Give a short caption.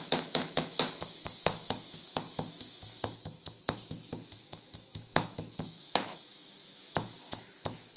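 Kitchen knife chopping raw shrimp on a plastic cutting board.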